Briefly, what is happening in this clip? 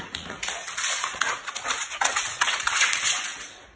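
A Chow Chow dog playing rough at close range: its vocal noises over steady scuffling and movement.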